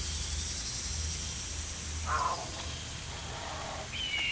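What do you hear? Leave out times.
Tropical jungle ambience: a steady high hiss of insects over a low rumble.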